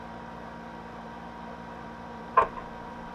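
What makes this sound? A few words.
gunshot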